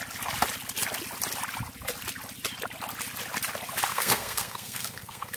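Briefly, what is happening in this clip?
Bare feet splashing and sloshing through shallow floodwater in a grassy field, with many quick, sharp splashes, over a steady low pulsing drone.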